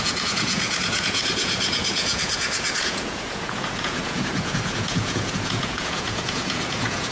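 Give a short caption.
Oil pastel stroking across paper, faint and scratchy, in two longer spells of quick back-and-forth strokes.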